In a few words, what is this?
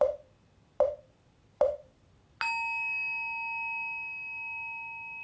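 knock and bell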